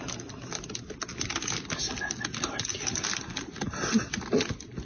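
Fingers handling and prying at a lidded paperboard gift box, with faint irregular scrapes, rustles and small clicks of the card.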